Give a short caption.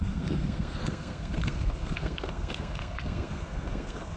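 Footsteps of people walking, with irregular knocks and rustling from a handheld camera carried along over a low rumble.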